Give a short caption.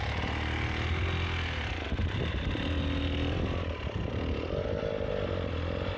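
Enduro dirt bike engines on a steep rocky climb, revving hard in short bursts with the pitch sweeping up and down again and again.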